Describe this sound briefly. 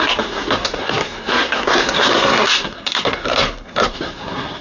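Action-figure packaging being opened by hand: a plastic tray and cardboard box crinkling, crackling and scraping in irregular bursts.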